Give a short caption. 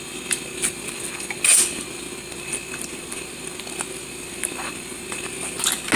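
Scattered handling noises: clicks, taps and crinkling of a plastic water bottle and things on a table.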